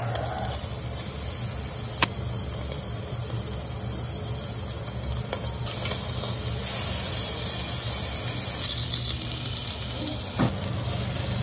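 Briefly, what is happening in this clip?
Thick slabs of pork belly and pork shoulder sizzling on a round electric grill plate, with sharp clicks here and there from metal tongs and kitchen scissors as the meat is turned and cut.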